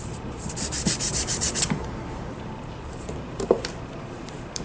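A nail file rubbed quickly back and forth on a gel-polished fingernail: a run of about ten short, hissy strokes lasting about a second. A few light clicks follow.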